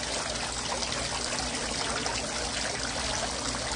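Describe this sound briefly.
Tiered garden fountain, water pouring and trickling steadily from the top spout into the bowls below.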